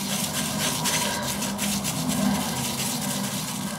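Boar-and-horsehair mixed shaving brush being swirled and rubbed against shaving soap in its tub to load it: a steady scratchy sound of bristles brushing on the soap.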